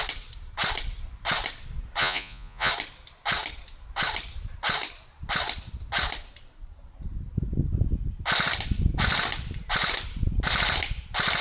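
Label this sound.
airsoft gun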